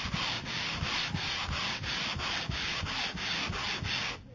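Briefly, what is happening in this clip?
Hand sanding of a faired boat hull with a Flexicat long board: sandpaper rasping over the fairing compound in quick, repeated push-pull strokes, with a few short pauses. The strokes are worked in big diagonal X's to leave a cross-hatch pattern.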